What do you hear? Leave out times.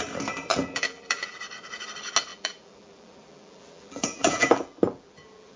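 Hands crumbling a block of tofu in a glass bowl, with scattered light clicks against the glass.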